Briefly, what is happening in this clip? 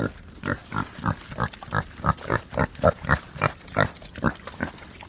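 Pigs chomping fallen pears.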